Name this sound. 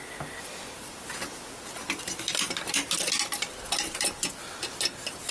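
metal parts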